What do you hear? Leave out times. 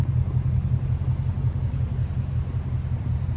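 2013 Ford Mustang GT's 5.0-litre V8 idling through a MagnaFlow aftermarket exhaust.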